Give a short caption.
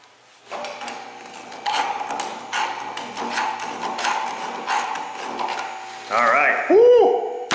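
Steel scraping on the steel driveshaft yoke as burrs are cleaned out of the U-joint bores with a hand tool, in short bouts with small knocks.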